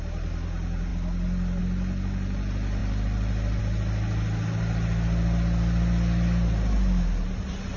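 Engine of a large road vehicle running and pulling steadily, a low drone that drops in pitch and level a little past six and a half seconds in as it eases off.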